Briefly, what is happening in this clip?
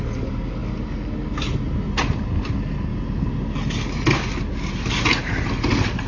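A heavy machine's engine running steadily while its auger drill bores into rocky ground. Frequent knocks and clanks come through as the bit hits rock.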